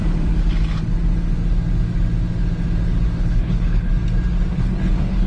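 A car driving along a road, heard from inside the cabin: a steady low rumble of engine and road noise that starts abruptly just after the beginning.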